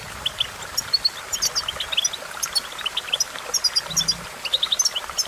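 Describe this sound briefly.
European goldfinch singing.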